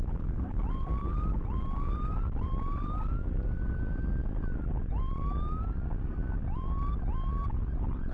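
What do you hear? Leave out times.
Emergency vehicle siren on an ambulance escort run.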